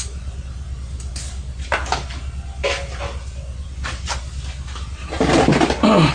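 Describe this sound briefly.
Scattered light clicks and knocks of garden tools and a plastic pot being handled.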